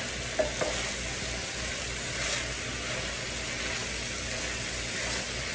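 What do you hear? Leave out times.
Chicken fried rice sizzling in an electric skillet, a steady hiss, with a wooden spatula scraping and tapping against the pan now and then as the rice is stirred in.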